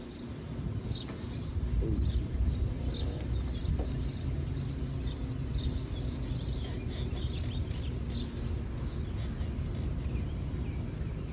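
Outdoor ambience: small birds chirping on and off over a steady low background rumble.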